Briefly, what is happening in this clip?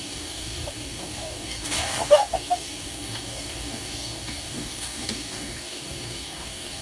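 Domestic chickens clucking softly and moving about in a coop, over a steady background hiss.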